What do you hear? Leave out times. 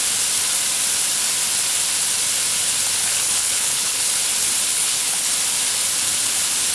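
Backyard snowmaking gun spraying from its nozzle.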